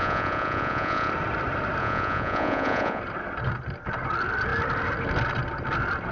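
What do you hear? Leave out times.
Radio-controlled model car's motor and drivetrain whining, heard from a camera mounted on the car.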